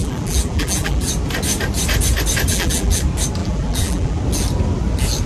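Quick, irregular scraping and rubbing strokes, a few a second, from hand work at the open service panel of an outdoor air-conditioning unit, over a steady low rumble.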